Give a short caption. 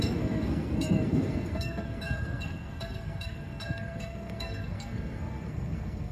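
Korail 311000-series electric multiple unit passing over a level crossing: its motors whine in tones that rise in pitch as it gathers speed, over the rumble of the wheels on the rails.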